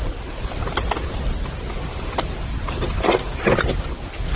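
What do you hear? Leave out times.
Handling noise from a small metal tape drive mechanism being worked on with a screwdriver.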